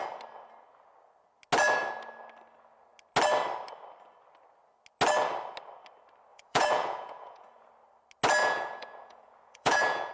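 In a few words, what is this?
pistol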